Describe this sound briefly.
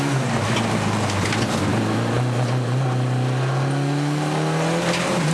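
Opel Corsa A's engine heard from inside the cabin under hard driving.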